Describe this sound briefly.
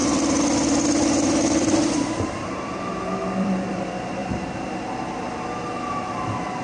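1995 Haas VF6 vertical machining centre running a cycle. Over its steady machine hum.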